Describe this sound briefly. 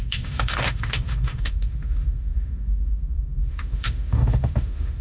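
Rustling and scattered light clicks as food packets and cooking gear are handled, over a steady low rumble.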